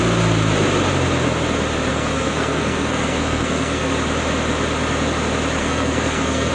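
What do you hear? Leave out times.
Engine of a clay brick-making machine, just started.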